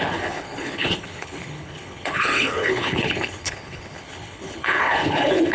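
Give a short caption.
A metal spoon stirring a watery chicken stew in a metal wok.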